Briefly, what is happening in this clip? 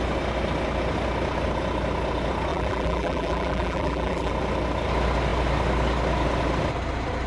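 Fire engine's diesel engine running steadily, a loud even drone with a low rumble and a faint held tone.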